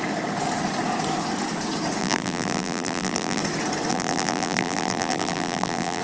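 A group of small two-stroke moped engines idling together, a steady buzzing hum with scattered light ticks about halfway through.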